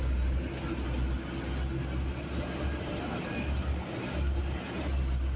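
Truck running, heard from inside the cab on a rough dirt road: a deep steady engine and road rumble that dips briefly now and then. A thin high whine comes and goes from about one and a half seconds in.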